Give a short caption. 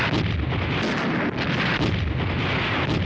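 Battle sounds.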